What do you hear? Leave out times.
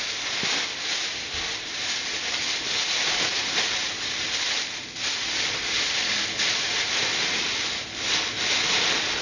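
Soft rustling of a thin comforter being handled and folded.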